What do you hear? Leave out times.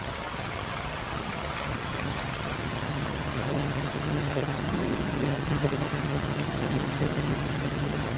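River rapids rushing steadily over rocks.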